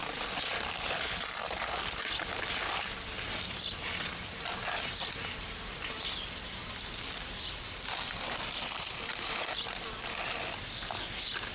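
Box turtles shifting on dry, sandy soil: faint irregular scratching and rustling with scattered light clicks of claws and shell on dirt.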